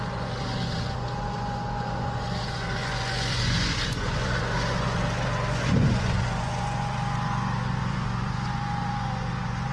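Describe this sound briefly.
Grillo Climber 10 four-wheel-drive ride-on mower's 27 hp petrol engine running steadily, with a constant high whine over the engine note.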